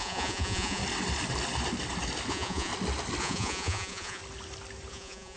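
A swimmer's kicking and arm strokes splashing through pool water. The splashing stops about four seconds in, when she reaches the wall and stands.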